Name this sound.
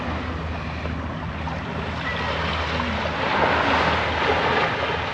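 wind and waves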